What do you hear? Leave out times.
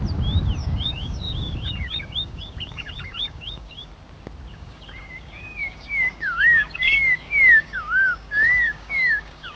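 Wild birds calling in dry bush. First comes a fast run of short, high, falling chirps.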